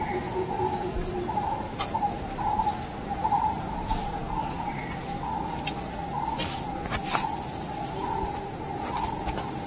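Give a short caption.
Outdoor nature ambience.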